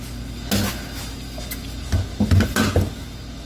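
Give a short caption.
Bread dough being worked by hand and with a bench scraper on a silicone mat: a handful of sharp knocks and slaps at irregular intervals as the scraper and hands hit the mat and dough, over a faint steady hum.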